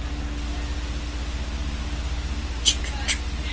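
A steady low hum runs under the pause, with a couple of short, sharp clicks about two and a half seconds in.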